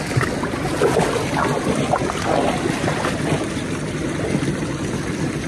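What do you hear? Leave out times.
River water flowing steadily.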